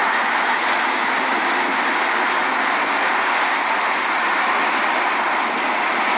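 A turbocharged MINI Cooper S on the move, heard from inside the cabin as a steady, even rush of engine, road and wind noise that holds level throughout.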